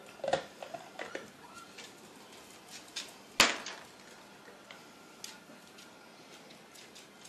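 Ice cubes clicking and clattering on a ceramic tile floor, with one sharp, loud crack about three and a half seconds in.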